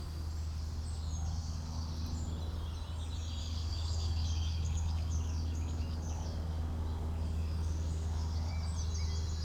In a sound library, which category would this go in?
Soundscapes > Nature